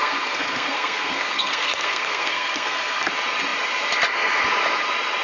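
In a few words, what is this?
machine noise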